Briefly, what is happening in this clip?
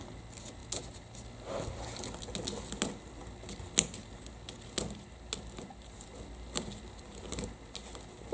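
Kittens play-fighting in a woven rope basket: faint, irregular scratching, tapping and rustling from their paws and claws on the basket and against each other.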